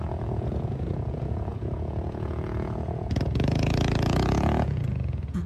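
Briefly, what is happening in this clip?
Vehicle engine working steadily through mud.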